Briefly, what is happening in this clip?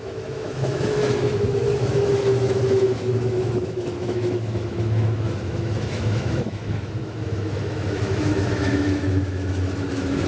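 JR West 221 series electric train running close past on the rails.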